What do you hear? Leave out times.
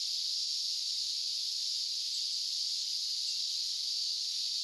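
Steady, loud insect chorus, a high hissing buzz.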